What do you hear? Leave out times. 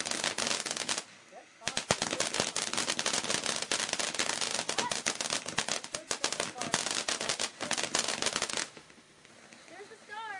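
Consumer ground fountain firework crackling in a dense, rapid, loud stream of tiny pops.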